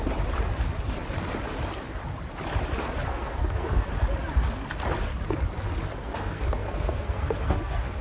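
Small waves lapping and splashing close to the microphone, over a low, uneven wind rumble.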